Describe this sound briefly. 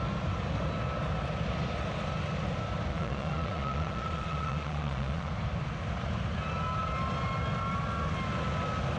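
Consolidated PBY-5A Catalina's twin radial piston engines running loud.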